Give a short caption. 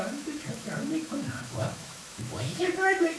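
Steady hiss of rain falling, with a voice talking or vocalizing over it.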